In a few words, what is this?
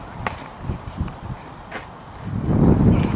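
catcher's mitt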